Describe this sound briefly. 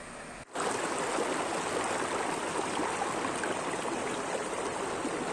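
Clear mountain stream running over rocks.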